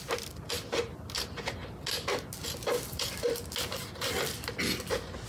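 Hand snips cutting through the rim of a thin black plastic prosthetic socket shell: a string of short, sharp snips at an irregular pace of about two a second.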